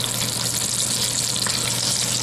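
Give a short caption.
Raw chicken pieces sizzling as they are laid into hot olive oil and butter in a Dutch oven to brown.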